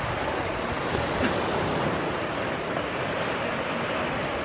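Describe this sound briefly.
Ocean surf washing and breaking in a steady rush, with wind rumbling on the microphone.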